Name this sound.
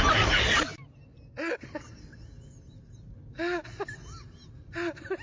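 child laughing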